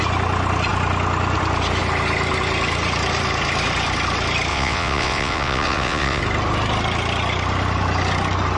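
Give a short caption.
Diesel tractor engine running steadily as it drives over rough ground, heard from the driver's seat.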